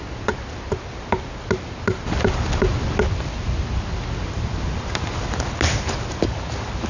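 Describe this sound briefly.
A hand tool striking wood.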